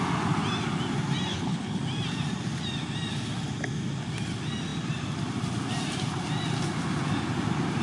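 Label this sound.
traffic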